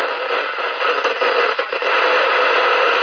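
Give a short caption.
Audioline CB radio's speaker giving out a steady rush of static and hiss while the set is tuned through its channels.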